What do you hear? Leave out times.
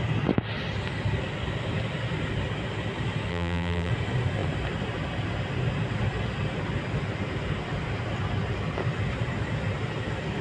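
Engine and road noise inside a moving vehicle's cabin: a steady low rumble.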